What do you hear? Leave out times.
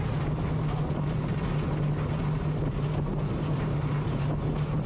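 Lucie No. 8, an 1890 Cockerill steam tram locomotive, running along tram track, heard from its cab as a steady low rumble.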